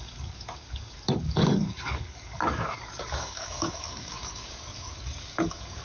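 Metal ladle stirring a simmering sauce in a wok, scraping and clinking against the pan at irregular moments, the loudest pair of knocks about a second in, over a light sizzle of the bubbling sauce.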